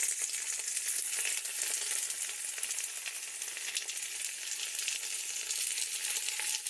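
Raw chicken pieces sizzling in hot oil and fried onions as they go into the pot: a dense, steady hiss, with small clinks of the steel plate and metal against the pot.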